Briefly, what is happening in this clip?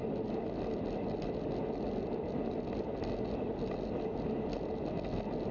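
Steady rush of wind and tyre noise from a road racing bicycle at speed, picked up by a GoPro riding on it; it dips briefly a few times.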